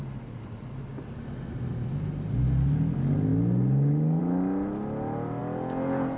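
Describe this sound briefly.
Porsche 996's flat-six engine, its mufflers bypassed with straight pipes, heard from inside the cabin while driving.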